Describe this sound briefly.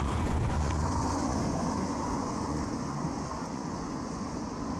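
Wind buffeting the microphone of a moving camera, a gusty low rumble.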